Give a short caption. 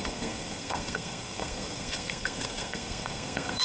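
A paintbrush tapping and clinking against a metal watercolour paint tin while paint is mixed. The taps are faint and scattered.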